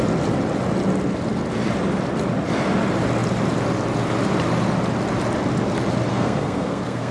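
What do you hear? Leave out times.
Steady low drone of the Frontenac, a 729 ft bulk carrier, under way. It runs beneath a constant rush of wind on the microphone and choppy river water.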